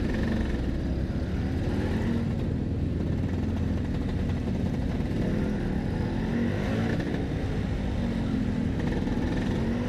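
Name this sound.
scooter engine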